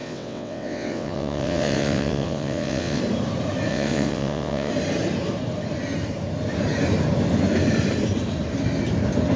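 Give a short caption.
Double-stack container train of well cars rolling past: continuous rumble of steel wheels on rail with repeated clicking over the rail joints and a steady wheel squeal.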